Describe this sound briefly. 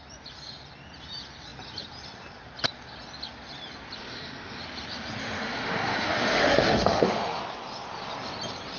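Birds chirping.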